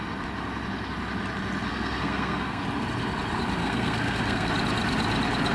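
1984 Mack R series truck's diesel engine running as the bobtail tractor unit drives slowly up, growing steadily louder as it approaches.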